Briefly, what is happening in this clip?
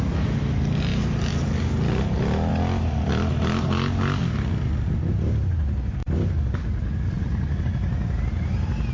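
ATV engine running hard under way, its pitch rising and falling as the throttle is worked.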